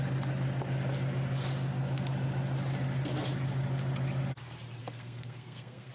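Small motorbike engine running with a steady low hum, cut off abruptly about four and a half seconds in, leaving a much quieter background.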